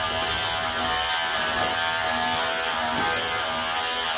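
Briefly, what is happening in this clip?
Wahl electric pet clippers running steadily with an even hum as they are worked into a cat's matted coat.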